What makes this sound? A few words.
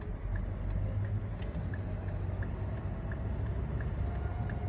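truck engine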